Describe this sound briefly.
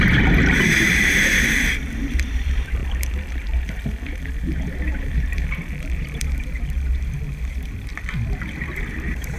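Underwater ambience at a reef: a steady low rumble with scattered small crackles and clicks.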